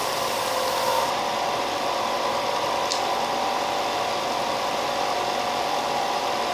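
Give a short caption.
Shop Fox benchtop belt and disc sander running steadily while hardwood coasters are pressed against the moving sanding belt in several passes, each pass adding a gritty hiss over the motor hum.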